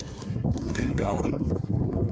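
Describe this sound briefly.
Water sloshing and splashing around a hand as a bass is let go back into the river, with wind buffeting the microphone.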